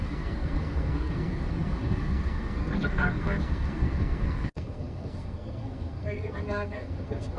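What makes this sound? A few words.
car interior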